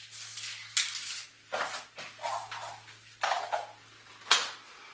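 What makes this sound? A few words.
welder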